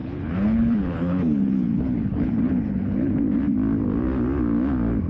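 Onboard sound of a Kawasaki 250cc four-stroke single-cylinder motocross bike, its engine revving up and down as the rider works the throttle through turns and ruts. The revs dip briefly about half a second in and climb sharply near the end.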